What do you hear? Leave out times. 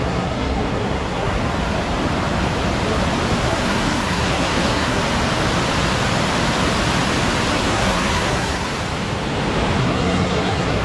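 Steady rush of a mountain valley stream's flowing water.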